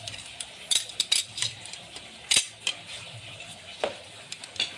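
Irregular light metallic clinks and knocks as metal picture-frame strips are handled and fitted into a red corner clamp.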